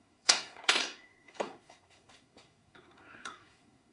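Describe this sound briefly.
A handful of separate clinks and knocks from tools and metal fork parts being handled.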